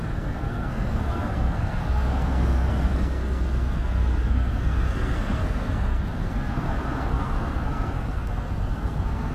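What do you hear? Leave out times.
Road traffic: cars and a bus moving along the road beside the pavement, a steady rumble of engines and tyres.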